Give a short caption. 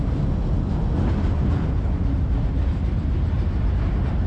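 Freight train of autorack cars rolling past at steady speed: a continuous deep rumble of wheels on rail, broken by brief sharp clanks and screeches scattered through it.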